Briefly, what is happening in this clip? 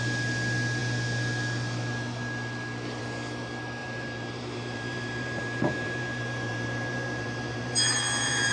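Table saw running steadily with a high whine.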